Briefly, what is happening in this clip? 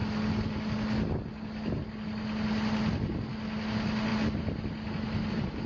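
Diesel engine of a Ford F750 digger derrick truck running steadily.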